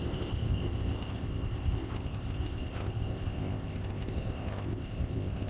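Cab noise of a WAP7 electric locomotive on the move: a steady low rumble with a thin, steady high whine over it. The locomotive's horn comes on right at the end.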